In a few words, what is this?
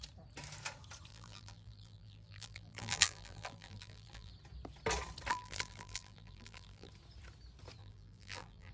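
water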